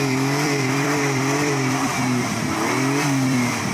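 Nissan Xterra engine revving hard with its wheels spinning in deep mud while the SUV is stuck. The revs are held high and wavering for about two seconds, drop, rise again briefly, then fall away near the end.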